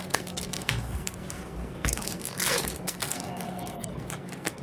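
Foil wrapper of a trading-card pack crinkling and tearing as it is handled and ripped open, in irregular crackly bursts, the loudest a little past halfway.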